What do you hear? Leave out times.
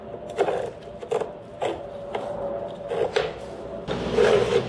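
Wooden jig parts and metal bolts being handled and fitted by hand.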